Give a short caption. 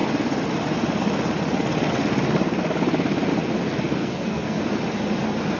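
A helicopter running steadily: an unbroken engine and rotor noise with faint steady tones, holding level throughout.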